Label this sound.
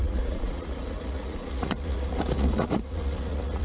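car horn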